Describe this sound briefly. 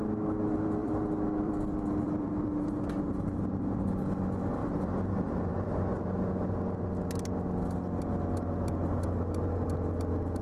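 A car's engine running and tyre-on-road noise, heard from inside the cabin while driving, the engine note falling and rising again as the speed changes.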